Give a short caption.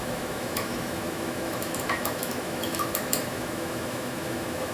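Small, irregular metallic clicks and ticks of a lock pick working the pins inside a Keso 2000 cylinder (up to 15 pins on three axes), coming in scattered single clicks and short quick runs.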